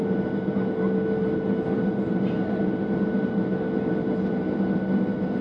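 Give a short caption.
Cabin noise inside a Boeing 737-700 on the ground, heard over the wing.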